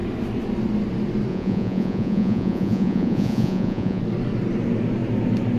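Steady low mechanical hum with several even tones, and a brief soft rustle about three seconds in.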